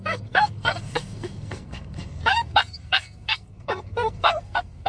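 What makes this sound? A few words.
dog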